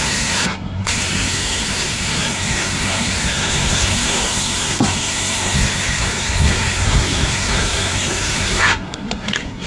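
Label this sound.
spray gun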